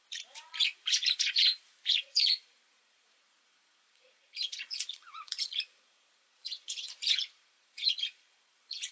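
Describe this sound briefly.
A budgerigar chirping.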